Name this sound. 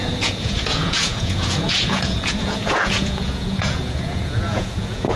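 background voices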